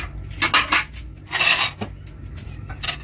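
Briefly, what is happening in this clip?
A small kitchen knife scraping and cutting an onion by hand, its papery skin crackling.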